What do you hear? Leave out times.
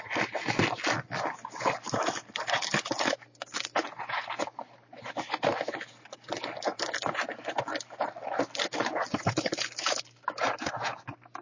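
Trading cards, gold foil packs and plastic card holders being handled: irregular crinkling, scraping and clicking of card stock, foil and plastic, over a faint steady low hum.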